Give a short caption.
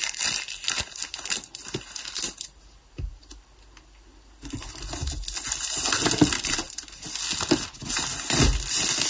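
Plastic shrink-wrap being torn off the iPad Pro box and crumpled in the hands, a dense crinkling and tearing.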